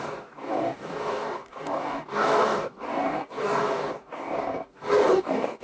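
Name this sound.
tiger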